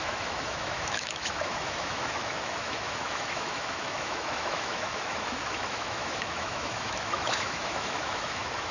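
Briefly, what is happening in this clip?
Shallow stream running steadily over gravel, with a few brief splashes as spawning sea trout break the surface.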